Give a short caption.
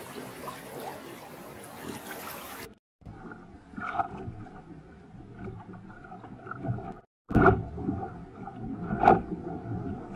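Choppy seawater splashing and slapping against the hull of a moving pedal kayak, heard in several short clips that each cut off abruptly.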